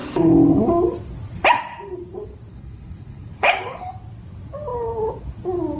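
Corgi barking: two sharp single barks about two seconds apart, with short whiny, falling vocal sounds before and after them.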